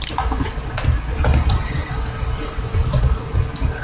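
A few scattered, irregular clicks of a computer keyboard and mouse, faint, over a low steady room hum.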